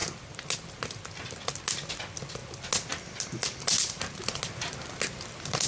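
Metal fork clicking and scraping against a plate during a meal: irregular sharp clicks, about one or two a second.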